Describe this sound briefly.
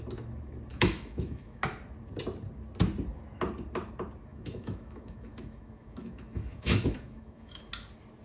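Screwdriver and hands working on a folding chair's metal frame and plastic front hook: scattered, irregular clicks, taps and knocks of metal and plastic.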